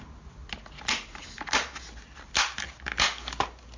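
Plastic clips on a Dyson V8/V10 motorised cleaner head snapping into place as the clear cover is pressed back on: four sharp clicks spread over a few seconds, with fainter ticks between.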